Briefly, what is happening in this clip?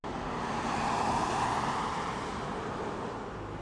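A car passing on the street.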